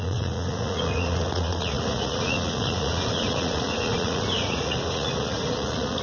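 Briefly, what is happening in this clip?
Honeybees buzzing at the entrance of a very active hive, a steady drone of many bees flying in and out.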